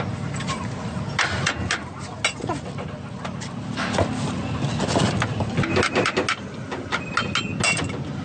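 Metal tools and parts clinking and knocking: a scattered series of sharp clinks, a cluster of them about five and a half to seven and a half seconds in, a few ringing briefly.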